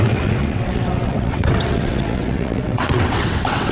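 Basketball bounced on the court floor three times, about a second and a half apart: a shooter's dribbles at the free-throw line before the shot.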